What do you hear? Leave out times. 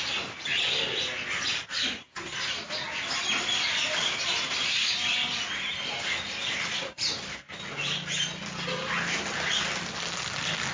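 A flock of common mynas chattering and calling while feeding, with wings flapping as birds take off and land. The sound breaks off briefly a few times.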